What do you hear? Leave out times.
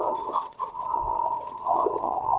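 Concrete mixer's turning drum tipped over a wheelbarrow, wet concrete pouring and scraping out of it in a loud, rushing, moaning noise.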